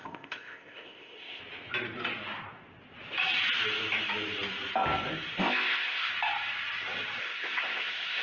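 Light clicks and knocks of metal tongs and a knife at a cutting board, then, about three and a half seconds in, a sudden steady sizzle as pieces of meat are laid onto a hot ridged grill pan over a gas burner, with the tongs knocking and clinking against the pan a few times.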